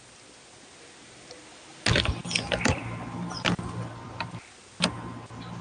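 A few loud, sharp clicks and knocks from a computer keyboard and mouse picked up by an open microphone, starting about two seconds in, with a low hum under them that comes and goes.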